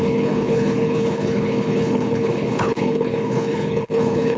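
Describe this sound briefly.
A large knife chopping chicken into pieces on a wooden block: about ten sharp, separate chops spaced irregularly. Under them a motor runs with a steady loud hum.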